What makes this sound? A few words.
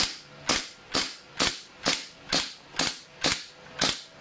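airsoft pistol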